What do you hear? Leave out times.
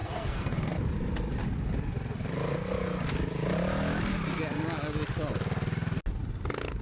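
Trials motorcycle engine running and revving up and down as the bike climbs.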